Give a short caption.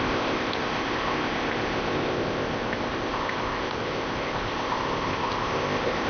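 Ocean surf washing steadily.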